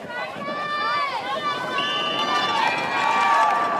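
Crowd of spectators yelling and cheering during a football play, several high voices holding long shouts over one another, growing a little louder as the play goes on.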